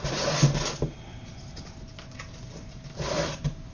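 Comic books being handled and swapped out: two bursts of rustling and sliding, about half a second in and again past the middle, with a few light taps.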